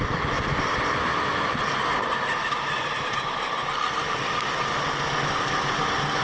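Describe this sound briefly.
Go-kart engine running steadily, its note drifting slightly up and down, with a few low thumps.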